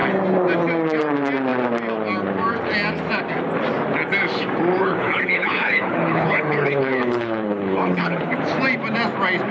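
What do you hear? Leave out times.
Piston-engined Unlimited-class racing warbirds flying past low.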